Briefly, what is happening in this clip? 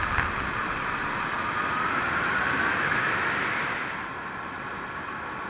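Radio-controlled model jet flying past.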